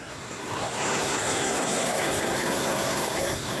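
Electric RC short-course truck's motor and gears whining at a high, wavering pitch, growing louder over the first second and then running steadily at speed.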